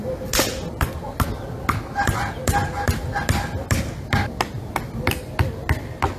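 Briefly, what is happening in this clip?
Hammer blows on wood: a couple of single knocks.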